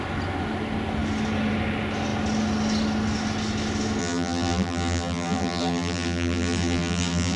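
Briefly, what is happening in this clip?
Van's RV kit plane's piston engine droning steadily as the plane descends on approach to land.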